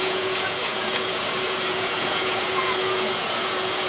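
Škoda 498.1 'Albatros' steam locomotive, in steam on a turning turntable: a steady hiss of steam with an even hum underneath, and a few faint ticks in the first second or so.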